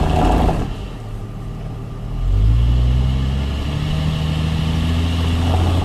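Jeep Cherokee XJ's engine revved twice under load as it struggles up a steep rock ledge on open differentials: a short rev early on, then a longer one held for about three and a half seconds, each ending with a brief rough crunching before the engine drops back.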